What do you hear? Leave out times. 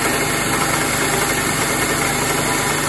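Milling machine spindle running a half-inch carbide end mill on a finish pass through a keyway slot in a 1018 steel hub: a steady machining noise with an even hiss.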